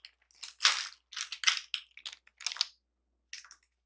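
Crinkling of a plastic instant-ramen wrapper being handled, in a run of irregular crackles with a few more near the end.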